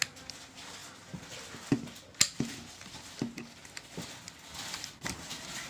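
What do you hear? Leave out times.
Irregular plastic clicks and knocks as a GoPro Hero 5 Black is pressed into its black plastic protective case and handled on a wooden tabletop.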